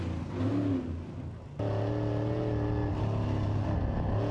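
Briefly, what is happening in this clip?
Dirt late model race car with a 602 crate V8 engine running practice laps.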